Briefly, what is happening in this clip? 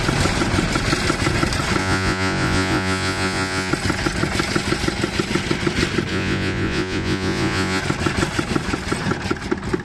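Walk-behind tractor's single-cylinder engine running with a fast, even chug while driving.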